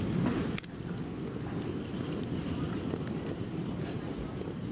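Wheeled suitcase rolling across a tiled floor: a steady rough rumble of the wheels, with one sharp click about a second in.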